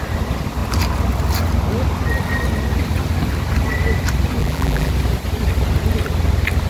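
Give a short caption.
Steady low wind rumble on a phone's microphone.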